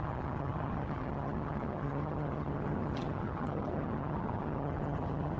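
Steady rumbling noise with no single distinct sound standing out, and one faint tick about halfway through.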